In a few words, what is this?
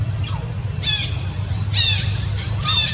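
monkey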